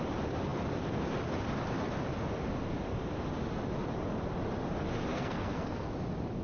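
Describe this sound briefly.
Ocean surf: a steady rush of water with about five waves breaking.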